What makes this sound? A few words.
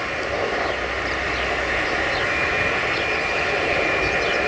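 birds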